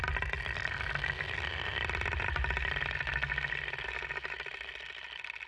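Small motor of a door-hanging Moody Pet Fling cat toy running, a low whirr with rapid ticking as it drives the lure string along its slot. It grows louder up to about two and a half seconds in, then fades.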